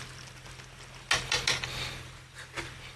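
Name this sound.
cooking pot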